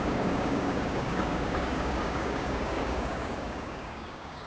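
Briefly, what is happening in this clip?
A passing train dying away into the distance.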